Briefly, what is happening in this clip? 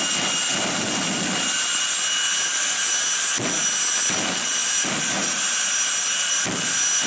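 Jet dragster's turbine engine running with a steady high whine, while its afterburner is lit again and again.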